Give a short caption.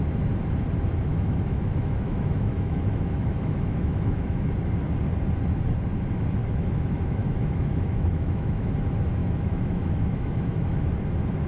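Steady low rumble of an Airbus airliner taxiing onto the runway, heard inside the cockpit, with a faint steady whine throughout.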